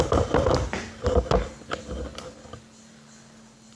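Handling noise: a quick run of sharp knocks and taps over the first second and a half, a few softer ones around two seconds in, then quiet.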